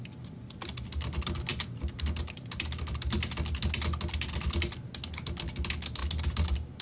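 Typing on a computer keyboard: a run of keystrokes, sparse at first, then fast and steady, with brief pauses about four and a half and six and a half seconds in.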